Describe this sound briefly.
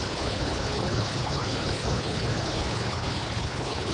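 Steady, even rushing noise with a faint low hum underneath and no distinct events.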